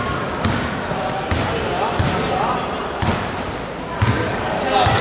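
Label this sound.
basketball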